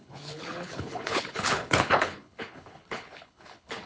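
Rustling and crinkling of a shiny plastic project bag being handled: a quick, irregular string of crackles.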